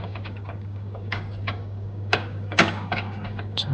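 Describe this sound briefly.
Irregular clicks and small knocks of a screwdriver turning the heatsink retaining screws down onto the processor in a desktop PC's metal case, over a steady low hum.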